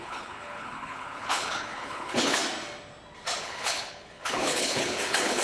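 Small combat robots' electric drive motors whirring in repeated surges as the robots shove against each other in the arena.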